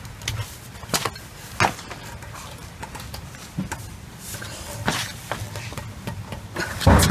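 Sparse metallic clicks and clinks of a four-way cross lug wrench working on a wheel's lug nuts as they are loosened, with a louder clank near the end.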